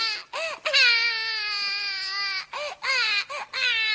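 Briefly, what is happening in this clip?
Infant crying hard and without letup.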